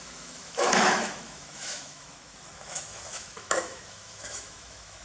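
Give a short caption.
A ladle stirring pumpkin porridge in an aluminium cooking pot, with irregular clinks and scrapes against the pot's sides.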